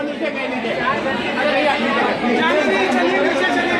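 Crowd chatter: many young people's voices talking over one another at once in a large hall, no single voice standing out.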